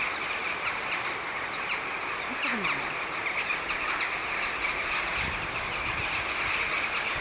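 A huge flock of crows calling all at once, a dense, continuous din of overlapping calls. A low rumble joins about halfway through.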